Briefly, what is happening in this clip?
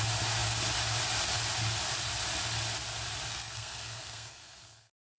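Chopped sukuma wiki (collard greens) sizzling in hot oil in an aluminium pot.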